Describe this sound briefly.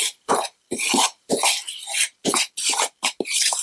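Metal spoon stirring a dry seasoned flour coating mix in a bowl.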